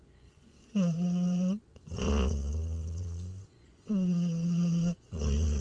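Border collie–Australian shepherd mix snoring in deep sleep. Starting about a second in, there are two breath cycles, each a short pitched snore followed by a longer, lower snore.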